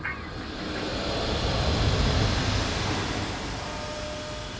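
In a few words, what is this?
siren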